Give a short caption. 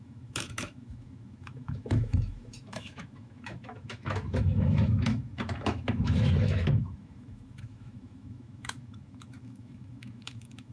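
Clicks and taps from a Samsung A32 smartphone's plastic frame and small parts being handled during disassembly.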